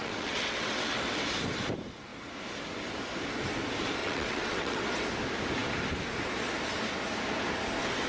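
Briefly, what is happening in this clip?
Boeing 777-200LR's GE90 jet engines running at taxi power, a steady broad engine noise with two brief dips.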